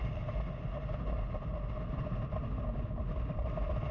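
Motorcycle engine running steadily at cruising speed, with wind rushing over the microphone.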